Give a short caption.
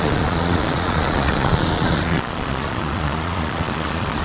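Steady rush of water pouring over a dam spillway into the river.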